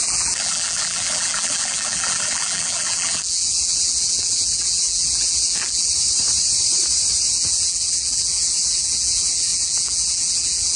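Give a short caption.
Steady high-pitched insect chorus.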